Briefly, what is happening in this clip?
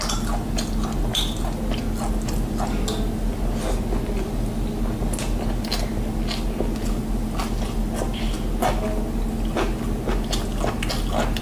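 Close-miked chewing of mouthfuls of mutton biryani, with frequent wet mouth clicks and smacks at an uneven pace, over a steady low hum.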